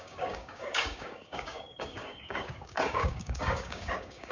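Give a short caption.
Chow Chow dog running about on concrete, its paws and claws scrabbling in a quick irregular patter, with panting and a few sharper knocks.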